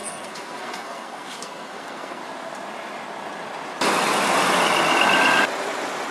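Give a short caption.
Diesel buses pulling away and turning, one of them a MAN coach, heard in several short clips joined by cuts.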